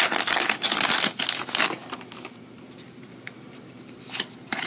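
Foil Pokémon booster pack wrapper being torn open, crinkling for about two seconds, then a few soft clicks as the cards are handled.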